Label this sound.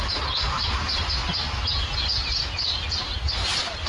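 bird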